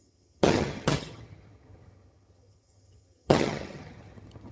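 Aerial fireworks bursting in the sky: two sharp bangs about half a second apart, less than a second in, then a third bang about three and a half seconds in, each trailing off in a long echoing tail.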